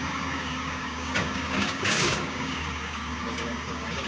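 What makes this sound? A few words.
excavator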